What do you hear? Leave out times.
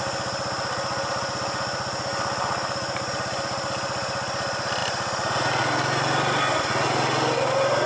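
A vehicle engine idling steadily.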